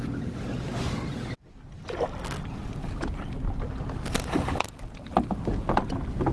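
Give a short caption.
Wind rumbling on the microphone and lake water slapping against a bass boat's hull, with a hooked bass splashing at the surface as it is brought to the net.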